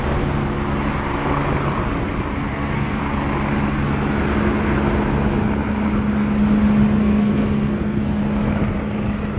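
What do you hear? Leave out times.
Agusta A109S Grand twin-turbine helicopter lifting off and climbing away.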